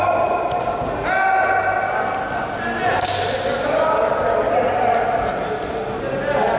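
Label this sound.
whistle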